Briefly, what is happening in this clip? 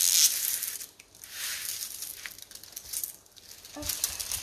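Clear plastic protective film crinkling and rustling as it is laid back over a diamond-painting canvas and smoothed flat by hand, in three bouts.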